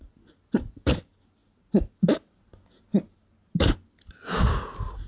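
A person's fit of stifled sneezes: about eight short, sharp sneezes in quick succession, some in pairs, followed near the end by a longer breathy exhale.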